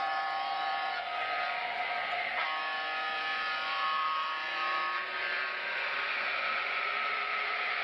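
Onboard sound system of N scale BLI Paragon 4 EMD F3 diesel locomotives playing a diesel air horn over the engine and running noise. The horn sounds in long blasts with a short break about two seconds in and stops about five seconds in, after which a single low engine tone rises slowly.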